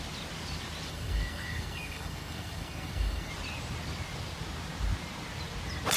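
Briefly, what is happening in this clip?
A golf iron striking the ball on a tee shot.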